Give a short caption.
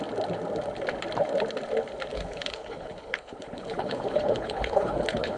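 Underwater noise heard through a camera's waterproof housing.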